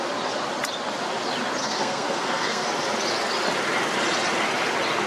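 Steady background street noise, an even rushing with no clear pitch.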